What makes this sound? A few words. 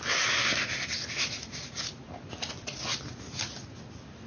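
paper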